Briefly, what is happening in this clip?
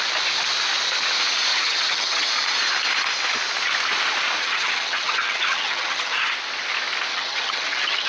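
White-nosed coatis rustling and crackling through dry leaf litter, many small clicks and scuffs over a steady high insect hiss of the rainforest.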